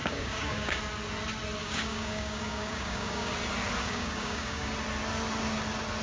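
Steady drone of a small propeller aircraft's engine flying overhead, with a few short clicks in the first two seconds, the sharpest about a second in.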